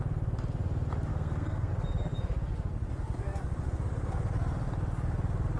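Motor scooters running through a busy market aisle, a steady low engine rumble throughout, with background voices.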